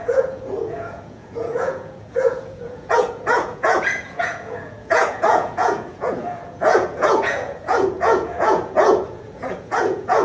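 Dogs barking and yelping in a shelter kennel block, the barks coming in fast runs of about three a second through the second half. Boco, the dog on screen, is quietly chewing a bone, so the barking is other kennel dogs.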